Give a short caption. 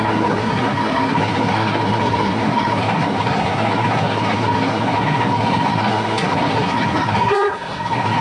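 Class 14 diesel-hydraulic locomotive's Paxman Ventura diesel engine running as the locomotive runs round its train, a steady whine over the engine noise.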